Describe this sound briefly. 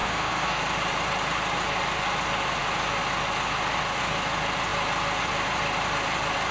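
Farm tractor's diesel engine running steadily while it works a front loader.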